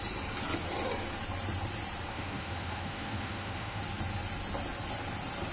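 Steady high hiss of butter sizzling in a kadai as it clarifies into ghee.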